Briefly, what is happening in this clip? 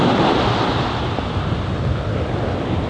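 Small waves washing onto a sandy beach.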